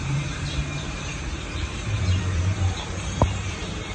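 Outdoor yard ambience: a low steady hum with faint, scattered high chirps, and one sharp click about three and a half seconds in.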